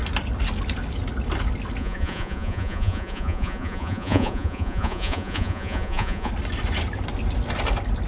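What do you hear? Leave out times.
Plastic packaging and a small cardboard box being handled and opened, giving irregular light crackles and clicks over a steady low rumble.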